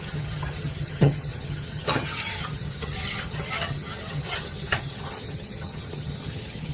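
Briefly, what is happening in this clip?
Beef burger patties sizzling steadily on a hot flat-top griddle.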